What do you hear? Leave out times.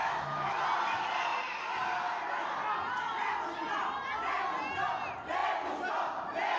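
Lucha libre crowd shouting and cheering, many voices overlapping, with short, rising and falling shouted calls.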